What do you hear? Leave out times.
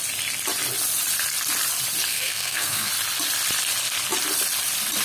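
Pork belly cubes sizzling in a hot metal electric wok, with a metal spatula scraping and turning them now and then.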